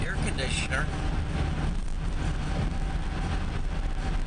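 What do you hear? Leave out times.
Car cabin noise at freeway speed.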